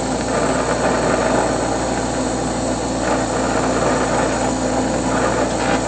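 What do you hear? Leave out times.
Steady hiss of a glassworking bench torch flame as glass is heated and patterned in it, with a low steady hum beneath.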